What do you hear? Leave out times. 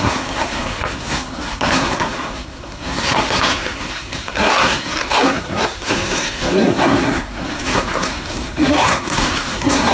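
Zipper on a blue Adidas backpack being pulled several times, with rustling as things are packed back into its pockets.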